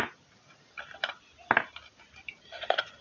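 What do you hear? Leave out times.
Scattered small clicks and taps as a plastic gearbox housing is handled and its small steel screws are taken out and set down, about half a dozen separate faint clicks with quiet between them.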